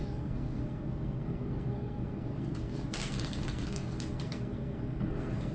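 Light handling noises as a trading card is taken off a scanner: a brief rustling scrape about three seconds in and a few soft clicks after it, over a steady low hum.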